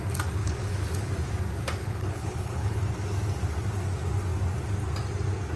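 Banana fritters frying in shallow oil: a steady sizzle with a few sharp clicks, over a steady low hum.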